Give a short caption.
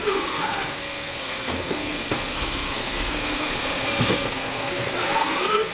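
Machine-shop background noise.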